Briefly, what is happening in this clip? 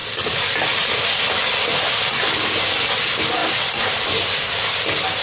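Diced potatoes sizzling in hot oil in a steel kadai, stirred with a steel ladle that clinks and scrapes against the pan.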